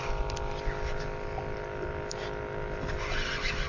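A small motor humming steadily on the boat, holding several fixed tones, under a low irregular rumble of wind on the microphone, with a few light clicks.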